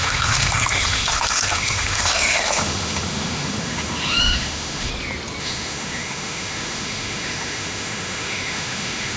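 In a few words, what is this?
pouring liquid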